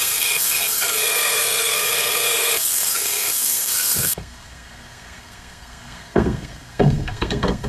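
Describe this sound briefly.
Handheld angle grinder starts up and grinds the point on a steel rod held in a bench vise, with a steady whine.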